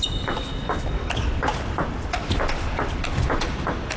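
Table tennis rally: the ball clicking off the players' rubber bats and bouncing on the table in a quick string of sharp knocks, about three or four a second.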